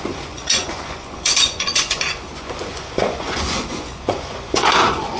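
Blacksmith's steel tongs and a small forged steel drift clinking as they are lifted off the anvil: a few scattered light metal clicks and knocks.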